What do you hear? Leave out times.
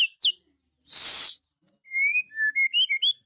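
White-rumped shama singing nonstop: fast whistled phrases that slide up and down, mixed with rapid clicking trills and a few short, harsh, hissing notes.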